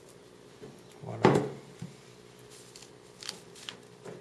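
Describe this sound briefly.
Fine potting substrate of perlite and small granules sprinkled by hand into a plastic cup: many light ticks and patters of falling grains.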